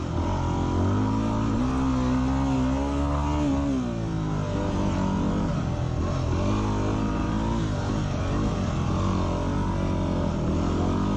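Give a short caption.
Yamaha WR250R's single-cylinder four-stroke engine running hard.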